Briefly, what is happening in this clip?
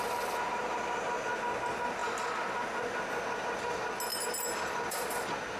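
Metal lathe running at one constant speed with a steady whine.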